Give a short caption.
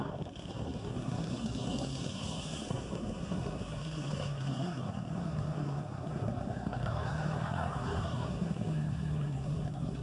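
Off-road jeep engine running steadily as it drives slowly past close by, a continuous low drone.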